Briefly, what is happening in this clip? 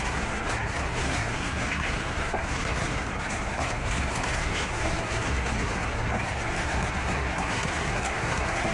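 Steady road and engine noise heard from inside a moving vehicle's cabin, with scattered faint squeaks and rattles.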